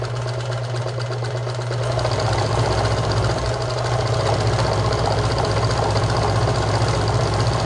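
Meister Class 76 electric sewing machine running and sewing a wide zigzag stitch: a steady motor hum with a rapid needle clatter, getting louder about one and a half seconds in.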